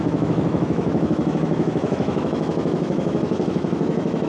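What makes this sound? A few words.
vehicle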